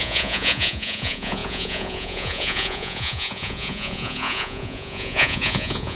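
A quick, uneven series of rough rubbing strokes, like scrubbing or wiping during car cleaning.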